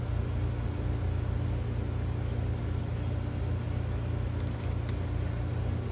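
Steady low mechanical hum in a room. A few faint light clicks in the second half come from a cat pawing kibble among the plastic pegs of a treat puzzle toy.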